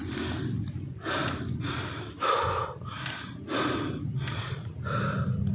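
Quick, heavy breathing close to the microphone, about one and a half breaths a second, over a steady low hum.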